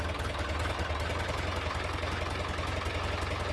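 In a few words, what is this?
tractor engine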